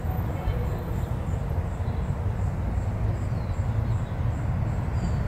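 An insect chirping at a high pitch in a steady rhythm, about three chirps a second, over a low rumbling noise, with a few faint short bird calls.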